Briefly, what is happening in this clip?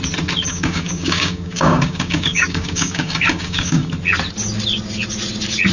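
Pizza dough being handled on a kitchen counter.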